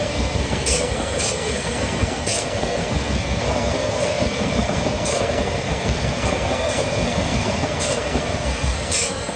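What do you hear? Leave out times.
Multiple-unit passenger train passing close by at a level crossing.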